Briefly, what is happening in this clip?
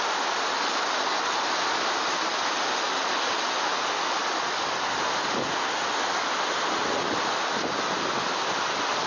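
Whitewater rapids of a river in flood: a steady, full rush of water pouring over and around boulders.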